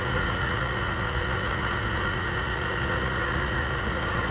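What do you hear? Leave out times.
Mondial Drift 125 motorcycle engine running at a steady pace while riding, a constant even hum with no revving up or down.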